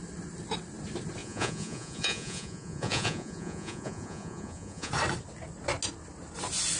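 Light kitchenware clatter from a nonstick crepe pan and utensils on a gas hob: several separate clicks and knocks, the sharpest about two seconds in. Near the end comes a soft hiss as crepe batter is poured into the hot pan.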